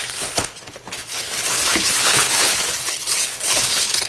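Packaging being crinkled and handled while the desk phone's stand is unpacked: a steady run of crinkling with many small crackles.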